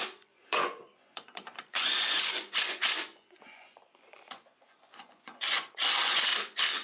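Red cordless driver spinning a socket to run bolts down into the crankcase cover of a Kohler Command Pro V-twin engine. It goes in short runs: a quick stutter at the start, a brief hit about half a second in, a longer run about one and a half seconds in, and another near the end.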